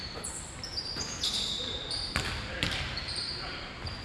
CAU sporthall Kiel, volleyball players: john grzinich - Basketball training
Some folks playing basketball at the Kiel University sports hall, squeaking shoes, bouncing balls, a few cheers, talking of some viewers with children, constant noise from the ventilation system.
Binaural recording, Zoom F4 recorder, Soundman OKM II Klassik microphone
Kiel, Germany, 26 May 2017, 16:20